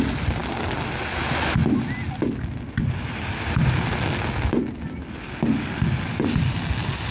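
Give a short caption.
Fireworks display.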